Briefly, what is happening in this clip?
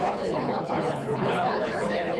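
Crowd chatter: many people talking at once, overlapping voices with no single speaker standing out, fairly low in level.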